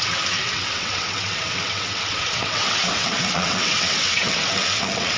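Sliced onions and garlic paste sizzling steadily in hot oil in a wok as they are stirred with a spatula.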